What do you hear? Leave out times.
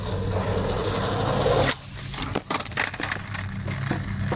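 Skateboard wheels rolling on pavement, growing louder.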